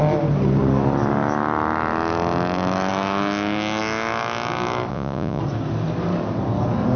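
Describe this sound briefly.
Renault 5 rally car's engine revving hard through the gears, its pitch climbing and dropping again and again as it accelerates and lifts off.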